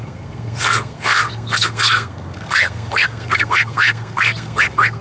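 A rapid run of short whooshing swishes, about fifteen in five seconds, each one marking a straight line swept through the air, over a faint steady low hum.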